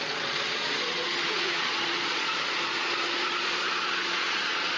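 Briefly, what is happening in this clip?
Banger racing cars' engines running on an oval track: a steady din of several engines, with engine notes rising and falling as the cars rev through the laps.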